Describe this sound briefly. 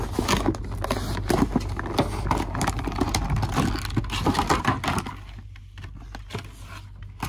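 Clear plastic toy packaging handled and opened by hand: a plastic tray and a clear plastic bag crinkling, rustling and tearing.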